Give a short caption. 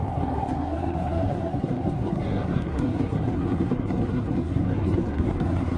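Small tractor engine running with a Bush Hog 105 rotary cutter driven off its 540 PTO: a steady engine and cutter hum, running smoothly, with a few brief ticks.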